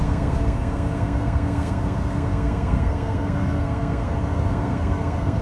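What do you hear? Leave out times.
Great Western Railway Class 166 diesel multiple unit heard from inside the carriage: its underfloor diesel engine runs steadily with a dense low rumble and constant humming tones.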